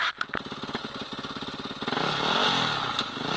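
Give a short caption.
Dirt bike engine revving up and down as it rides a rough forest trail, its pitch rising and falling with the throttle.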